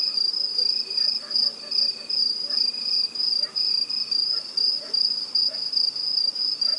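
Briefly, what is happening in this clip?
Crickets chirring.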